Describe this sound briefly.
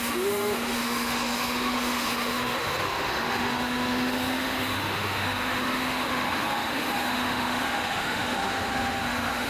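Massey Ferguson tractor's diesel engine running steadily at an even pitch.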